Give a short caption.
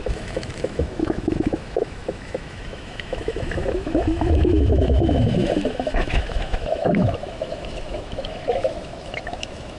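Underwater sound picked up by a snorkeler's camera: a steady muffled hum of water with scattered sharp clicks and gurgles.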